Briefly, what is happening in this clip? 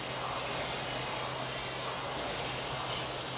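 Air rowing machine's fan flywheel whirring steadily under hard rowing, rising and falling in a regular rhythm.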